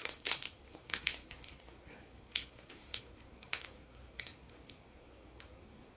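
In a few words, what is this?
candy wrapper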